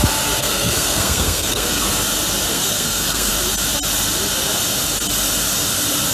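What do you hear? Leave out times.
FS Gr. 640 steam locomotive standing at rest, giving off steam with a steady hiss.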